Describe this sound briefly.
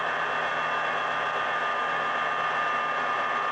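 A model diesel locomotive's Soundtraxx DSX EMD sound decoder playing a turbocharged EMD 645 prime mover through the model's small speaker.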